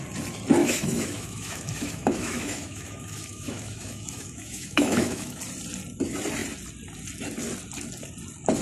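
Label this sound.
stirring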